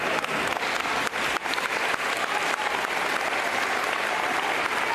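Audience applauding, many hands clapping together in a dense, steady patter.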